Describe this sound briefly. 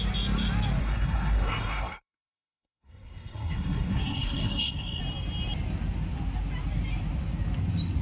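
Busy street noise of traffic and people, with vehicle horns honking.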